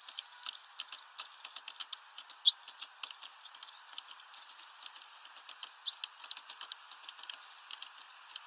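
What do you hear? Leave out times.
Great tit pecking at peanuts through a mesh feeder bag.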